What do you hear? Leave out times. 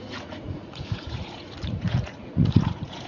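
Creamy macaroni salad being stirred in a plastic basin: irregular wet squelches with sharper clicks and knocks scattered throughout.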